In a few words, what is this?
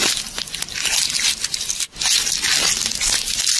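candy wrapper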